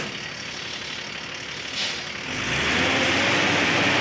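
Heavy diesel vehicle engine running, then revving up and getting louder about two and a half seconds in.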